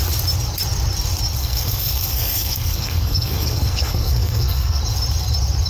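Insects chirping in a steady, pulsing high trill, over a continuous low rumble, with a single sharp click about half a second in.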